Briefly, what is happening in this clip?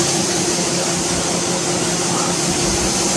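Grain auger running with a steady mechanical hum while shelled corn pours into its hopper.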